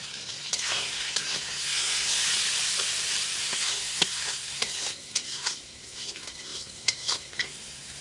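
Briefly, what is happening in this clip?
Onion-tomato masala sizzling in hot oil in a steel kadai, with a few sharp metallic clicks against the pan.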